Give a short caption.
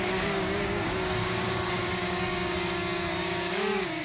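DJI Mini 2 drone flying on its stock propellers, its four small motors and props giving a steady high hum.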